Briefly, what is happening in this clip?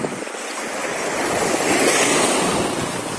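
Small surf washing up a sandy shore.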